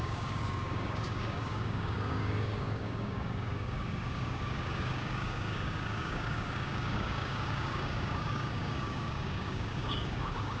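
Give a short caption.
Motorcycle running steadily on the road.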